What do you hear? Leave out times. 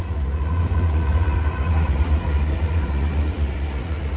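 Freight locomotive's multi-chime air horn sounding for the crossing.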